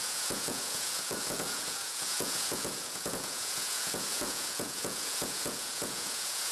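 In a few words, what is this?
firework cake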